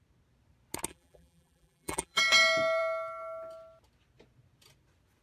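Two short clicks, then a single bell-like metallic ding that rings with several pitches at once and fades away over about a second and a half.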